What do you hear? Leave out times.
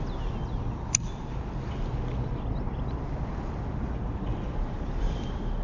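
Steady low rumble of road traffic on the bridge overhead.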